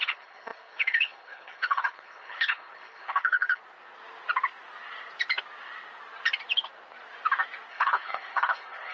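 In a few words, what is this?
monkey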